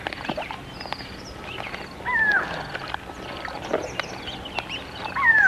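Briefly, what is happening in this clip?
Crocodile hatchlings calling.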